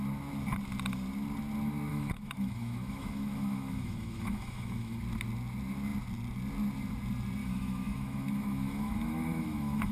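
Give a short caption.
Sea-Doo personal watercraft running at speed, the engine's pitch wavering up and down as it rides over chop, with frequent sharp knocks of the hull and spray hitting the water.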